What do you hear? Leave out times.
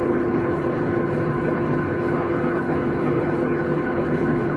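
Steady hum inside an airliner cabin as it taxis after landing: engines at idle and cabin air, with several steady tones over an even rush.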